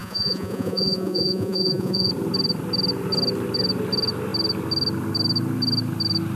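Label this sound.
cricket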